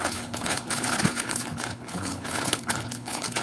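Plastic courier pouch crinkling and rustling in the hands as it is pulled open: a rapid, irregular run of small crackles.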